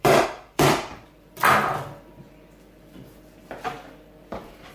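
Large kitchen knife chopping down through a chicken wing onto a plastic chopping board: three heavy chops in the first two seconds, then two lighter knocks near the end.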